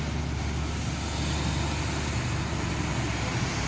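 Fuel tanker truck's diesel engine running steadily under load as the truck pulls slowly up and around a steep hairpin bend.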